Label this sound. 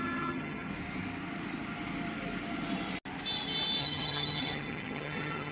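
vehicle horn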